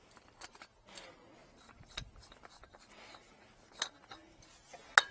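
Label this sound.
metal clinking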